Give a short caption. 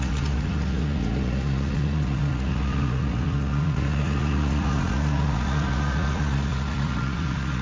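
Zero-turn riding mower's engine running steadily while cutting tall grass.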